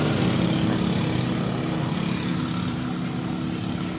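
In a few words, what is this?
motorcycle engine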